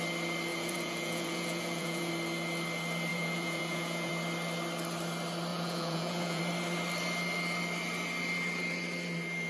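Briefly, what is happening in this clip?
Royal commercial upright vacuum cleaner running on carpet: a steady motor hum with a thin high whine and a rush of air.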